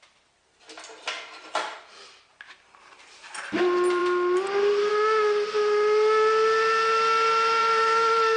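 A few light knocks and rustles, then a train whistle sounds one long blast of about five seconds, starting about three and a half seconds in, rising slightly at first and then holding its pitch until it cuts off near the end.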